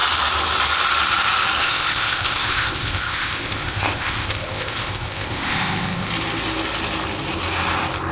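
Buckwheat groats pouring from a plastic tub into a paper cup, a continuous hiss of falling grains that is loudest at first, tapers off and stops near the end. One light click about three and a half seconds in.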